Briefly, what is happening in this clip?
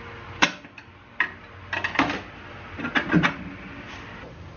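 Small metal clicks and taps of a pick and parts against the 47RE transmission's aluminium case while a snap ring is worked into place, a few sharper knocks among them.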